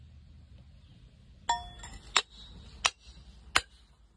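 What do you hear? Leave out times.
Hammer striking a steel wedge set on shims in a crack of rock, about ten sharp ringing clangs.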